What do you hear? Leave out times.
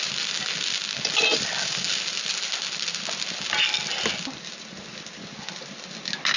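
Fried rice sizzling in a pan while a metal spoon stirs and scrapes it, clinking against the pan a few times.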